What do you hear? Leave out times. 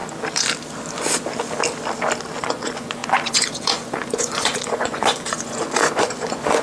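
Close-miked eating: chewing and wet mouth sounds with small clicks of chopsticks and a spoon.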